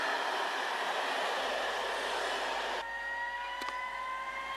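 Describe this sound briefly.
Passenger trains passing station platforms. First comes the even noise of wheels on the rails.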